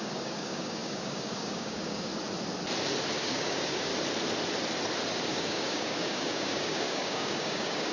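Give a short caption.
Rushing water of a fast mountain river, a steady full hiss.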